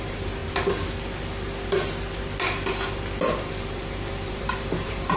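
A metal spatula tapping and scraping in a nonstick pan of mashed potato and onion, with about five sharp, irregularly spaced clicks, over a faint frying sizzle.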